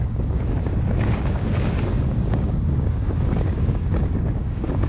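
Wind buffeting the microphone: a loud, steady low rumble with crackling.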